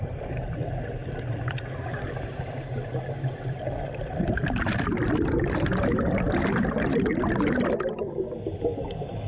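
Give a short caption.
Scuba regulator breathing heard underwater.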